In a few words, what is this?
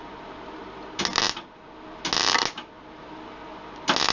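angle grinder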